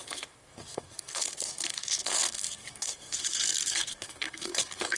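Small gear items clicking and rattling against the inside of a clear plastic Nalgene bottle as it is tipped to get them out, with plastic wrapping crinkling. The taps and rustles come irregularly, busiest in the middle.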